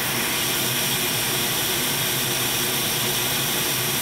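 Steady, even hiss with no distinct clicks or knocks.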